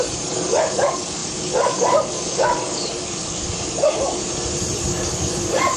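A dog barking in a series of short barks, about eight in all, with a pause of over a second around the middle.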